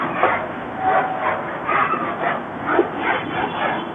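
Whiteboard marker writing on the board: faint, quick scratching strokes with a few short squeaks.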